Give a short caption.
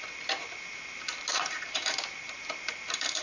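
Stamped-steel CPU cooler back plate being slid over the mounting studs and seated against the back of the motherboard.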